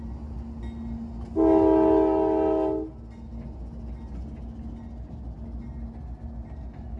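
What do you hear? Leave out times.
Diesel freight locomotive horn sounding two blasts.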